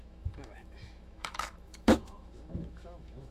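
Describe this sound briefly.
Small hard objects clinking and jangling as they are handled.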